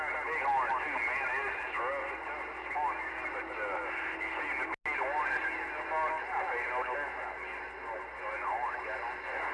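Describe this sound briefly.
Receive audio from a Galaxy CB radio's speaker: faint, unintelligible voices of distant stations, thin and band-limited, mixed with static.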